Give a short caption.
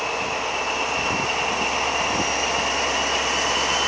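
SNCF BB 67400 diesel locomotive hauling Corail coaches along a station platform.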